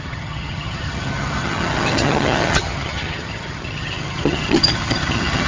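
Low steady machine hum, with one sharp click about halfway through and a short run of clicks and knocks near the end, as a metal bottle opener and a glass soda bottle are handled.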